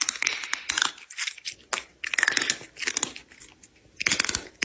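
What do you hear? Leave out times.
A cat chewing close to the microphone.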